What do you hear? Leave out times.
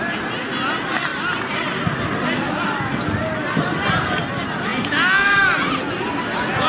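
Several voices calling out over one another across an outdoor football pitch, players and spectators.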